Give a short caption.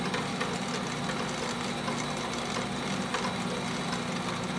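Bandsaw with a freshly changed blade ripping through a rough-sawn black locust board.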